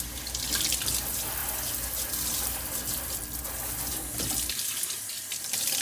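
Kitchen faucet running into a stainless steel sink, the stream splashing over a plastic sponge-and-soap tray being rinsed under it.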